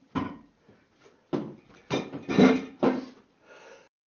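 A series of about five metallic clanks and knocks, the loudest about two and a half seconds in, from home-gym equipment: the cable machine's bar and weight plates being handled and set down.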